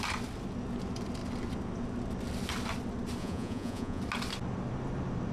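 Clear plastic bag crinkling in three short bursts as it is handled over broken dalgona candy shards, over a steady low hum.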